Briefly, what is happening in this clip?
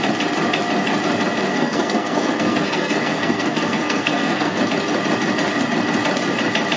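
Electric bakery mixer running steadily as its beater whips a large bowl of cream, a continuous machine hum with a fast rattling texture.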